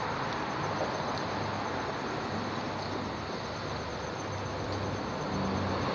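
Steady rumble of traffic on the highway bridge overhead.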